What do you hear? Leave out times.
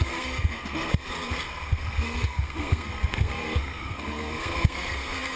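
Dirt bike engine revving up and falling back again and again as it is ridden hard over rough ground, with heavy wind buffeting on the microphone and frequent knocks and clatter from the bumps.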